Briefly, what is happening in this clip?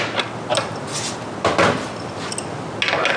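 Metal shelf brackets and hardware knocking and clicking as they are handled and fitted.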